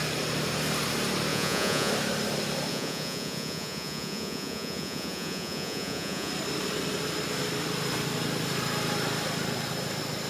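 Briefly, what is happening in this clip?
A steady low mechanical hum that swells and fades slowly, with a faint thin high whine held throughout.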